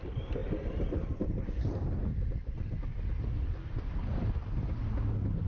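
Loud wind buffeting an action camera's microphone as it moves quickly along a street, a steady rumbling noise.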